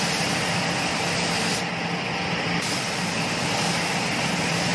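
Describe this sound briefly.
Compressed-air paint spray gun hissing as a coat is sprayed onto a plastic motorcycle panel, the hiss stopping for a moment several times as the trigger is let off between passes. A steady machine hum runs underneath.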